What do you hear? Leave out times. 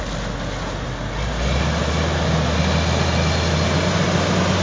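CAT 930G wheel loader's diesel engine running, its revs rising and falling as the machine drives, turns and raises its bucket.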